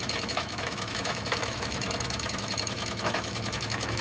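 Anchor chain running out from the windlass over the bow roller as the anchor is dropped: a fast, steady rattle of links.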